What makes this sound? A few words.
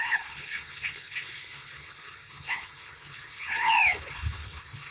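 animal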